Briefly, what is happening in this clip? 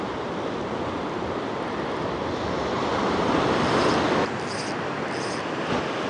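Ocean surf washing onto a sandy beach, a steady rush of breaking waves with some wind.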